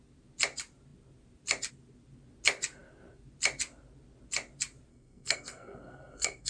Sound effects > Objects / House appliances
TOOLHand-Samsung Galaxy Smartphone, CU Wire Cutter, Cutting Nicholas Judy TDC
A wire cutter cutting.
cut, foley, Phone-recording, snip, wire-cutter